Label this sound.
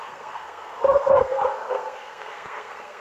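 dog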